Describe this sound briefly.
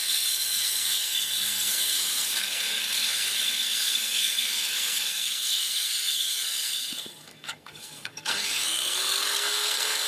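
Handheld circular saw cutting a long straight line through a plastic polyboard sheet.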